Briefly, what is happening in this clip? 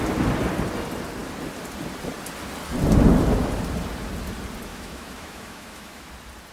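Thunderstorm.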